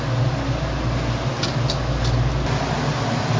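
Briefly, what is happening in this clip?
Steady mechanical hum of a commercial kitchen's fans and gas range, with a few light clinks of steel bowls and spoons.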